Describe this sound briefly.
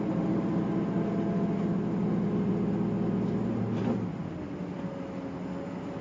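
Isuzu Erga Mio city bus's diesel engine heard from inside the bus as it pulls away.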